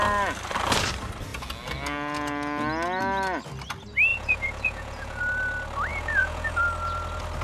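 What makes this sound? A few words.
cow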